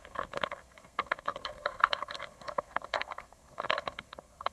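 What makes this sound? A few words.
footsteps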